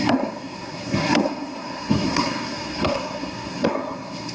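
Five sharp chops of a large knife through a giant trevally on a wooden chopping block, about one a second, the last three coming a little faster.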